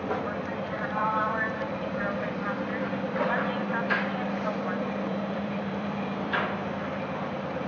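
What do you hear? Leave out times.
Steady low hum of the passing tug-and-barge's engines, with people talking nearby and a few short knocks.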